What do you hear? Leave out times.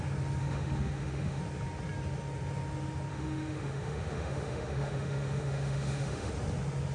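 Kobelco hydraulic excavator's diesel engine running steadily under work, with a few sharp knocks from the machine at work.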